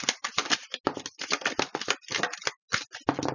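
A hand-held deck of small paper cards being shuffled: a rapid, irregular run of papery snaps and rustles as the cards slide and slap together.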